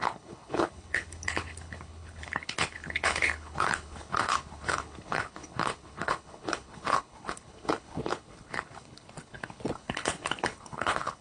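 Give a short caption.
Close-miked biting and chewing of a hard, crumbly white chunk.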